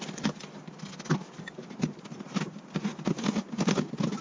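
Knife cutting through the packing tape on a cardboard shipping box: a run of sharp, scratchy strokes and clicks, coming quicker in the second half.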